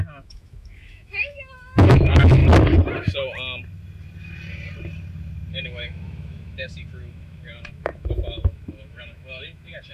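Loud rumbling handling noise on the camera microphone as the camera is moved, once at the start and again about one and a half seconds in, followed by a steady low hum with faint voices talking at a distance.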